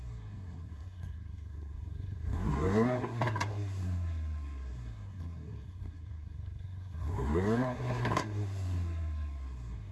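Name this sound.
car engine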